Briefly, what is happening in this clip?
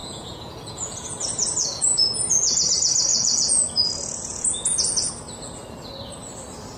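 Small birds singing in two spells of high, rapid trills, with a quieter stretch in between that holds only faint outdoor background noise.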